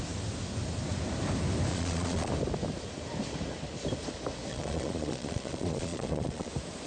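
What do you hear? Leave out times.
Freight train rolling past with a diesel locomotive mid-train.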